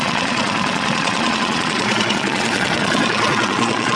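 Mercury 3.5 hp single-cylinder four-stroke outboard motor idling smoothly in neutral, an even rapid beat.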